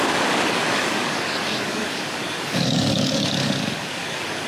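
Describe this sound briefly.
Sea surf washing in slow swells.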